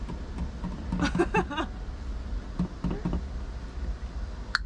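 Aluminium beer can's ring-pull being worked: a few sharp clicks in quick succession near the end, over a low steady hum.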